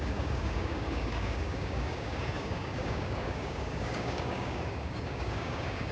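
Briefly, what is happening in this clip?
BNSF double-stack intermodal freight cars rolling past, their steel wheels running on the rails in a loud, steady rumble.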